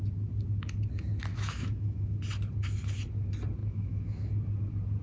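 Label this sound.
paper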